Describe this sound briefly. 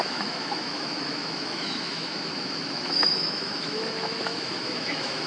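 A steady, high-pitched insect drone over a background hiss of outdoor noise.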